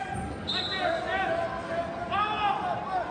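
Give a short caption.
Spectators and coaches shouting short, high-pitched calls at a wrestling bout in a gym, in three bursts.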